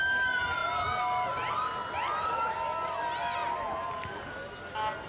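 Police car sirens sounding, several at once: overlapping tones gliding up and down, with short rising sweeps, growing fainter toward the end.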